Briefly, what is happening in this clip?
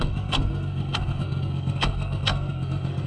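Snowmobile engine idling steadily, with about five sharp clicks or knocks over it.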